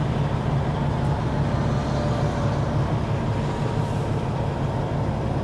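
Caterpillar 6NZ inline-six diesel of a Peterbilt 389 semi truck running steadily under way, a low even drone heard from inside the cab.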